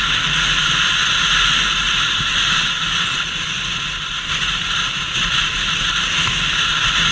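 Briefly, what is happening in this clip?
Wind rushing over the microphone of a helmet-mounted camera on a Bajaj Pulsar RS200 motorcycle, with the bike's engine running beneath.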